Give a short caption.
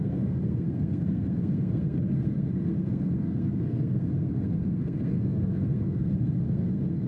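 Cabin noise inside a Boeing 767-300 airliner in flight: the jet engines and rushing air make a steady, even low rumble at the window seat over the wing, with no change in pitch or level.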